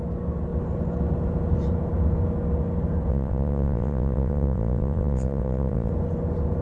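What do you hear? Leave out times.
Semi-truck diesel engine and road noise heard inside the cab while driving: a steady low rumble with a thin steady whine above it, and a couple of faint ticks.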